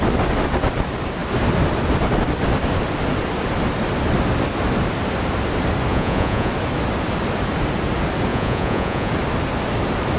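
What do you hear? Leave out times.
Loud, steady hiss on the audio of the EasyStar 2's onboard FPV camera in flight.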